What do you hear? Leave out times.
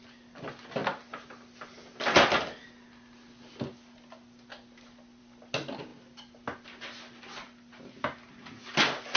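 Handling noise: scattered knocks, clicks and rustles as items are moved and set down on a table.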